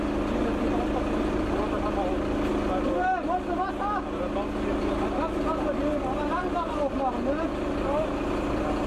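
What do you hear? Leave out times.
Fire truck's engine running steadily with a constant hum, with voices in the background.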